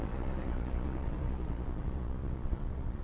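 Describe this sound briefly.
Street ambience.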